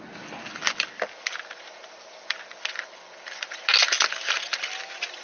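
Leather being handled: faint rustling and crinkling with scattered light clicks, and a louder burst of crinkling about three and a half seconds in.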